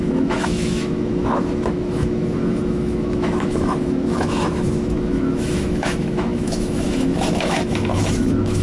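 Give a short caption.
Cardboard pieces being handled, rubbed and shifted, giving faint scattered scrapes and rustles.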